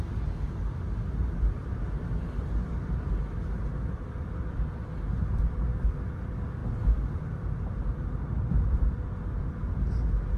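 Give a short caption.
Road and engine noise inside a moving car's cabin.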